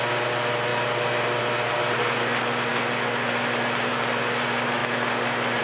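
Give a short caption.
MIG welding on steel tube: a steady arc hiss and crackle over a constant electrical hum.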